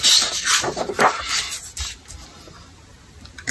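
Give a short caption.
Loose paper planner pages rustling and sliding on a wooden desk, with a handheld tape roller run across the paper. The sound comes in four short bursts.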